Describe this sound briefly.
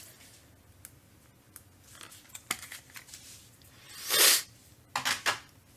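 Glossy Panini Mosaic football trading cards being handled: faint rustles and slides as cards are moved off a stack and set down on a pile.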